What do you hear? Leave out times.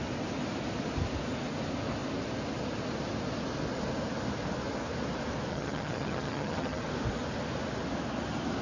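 Mountain stream rushing steadily over rocks and small waterfalls.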